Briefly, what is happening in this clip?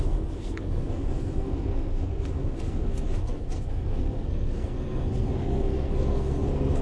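Engine and road noise inside the cab of a moving Fiat Ducato van, heard as a steady rumble.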